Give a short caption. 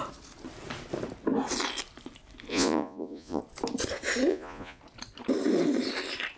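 Eating a boiled lobster: irregular cracks and crackles as the shell and meat are pulled apart, and bites and chewing of the lobster meat.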